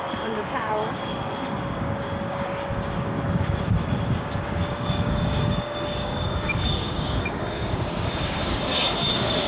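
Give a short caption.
Electric ducted fan (90mm EDF, 1750Kv motor) of a SebArt Fiat G.91 RC jet whining in flight, a steady high whine.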